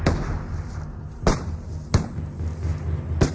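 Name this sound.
musket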